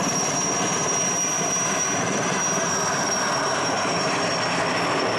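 Sikorsky S-64 Air-Crane (CH-54B) twin-turbine heavy-lift helicopter flying low overhead: a steady high turbine whine over a dense rush of rotor and engine noise, the whine sinking slightly in pitch.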